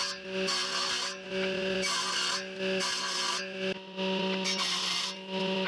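A woodworking machine's motor hums steadily while its cutter shapes narrow wooden window strips. Each strip fed along the fence adds a loud rasping cut, about once a second, with short dips between passes.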